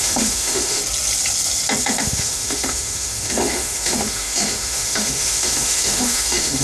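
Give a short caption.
Garlic, onion and pork sizzling as they sauté in a stainless steel pot, while a metal spatula stirs and scrapes through them with a few sharp clinks against the pot.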